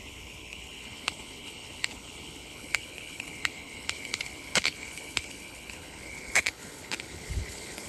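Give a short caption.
Hose-end sprayer on a garden hose spraying a steady stream, a continuous hiss as the water hits grass and mulch.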